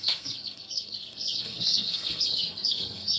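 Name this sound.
chick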